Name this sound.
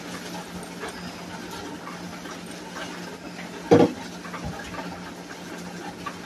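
room tone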